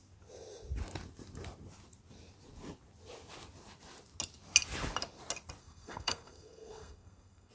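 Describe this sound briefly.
Jupiter clarinet parts and their hard case being handled: scattered light clicks, taps and rubbing.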